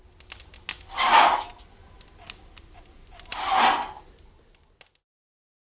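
A fire crackling with scattered sharp snaps. It twice swells into a louder rush, over a low rumble that cuts off suddenly about five seconds in.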